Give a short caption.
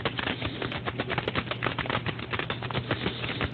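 A homemade triple-rake lock pick being scrubbed in and out of a padlock's keyway against a tension wrench.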